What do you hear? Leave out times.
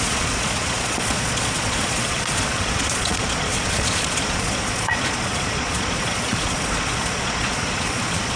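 Cow heart sizzling on a fire-heated stone slab.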